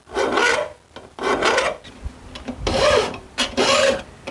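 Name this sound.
metal file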